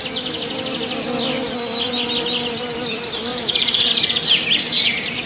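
A flying insect buzzing with a steady hum that wavers in pitch a few seconds in, while birds sing rapid trills and short falling notes above it.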